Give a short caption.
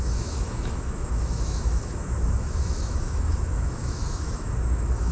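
Chorus of summer insects trilling steadily.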